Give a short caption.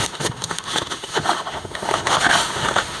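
Paper and packaging rustling and crinkling, with irregular small crackles as a catalogue and its wrapping are handled in a cardboard box.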